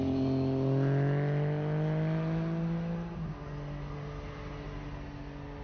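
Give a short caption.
A motor vehicle's engine accelerating.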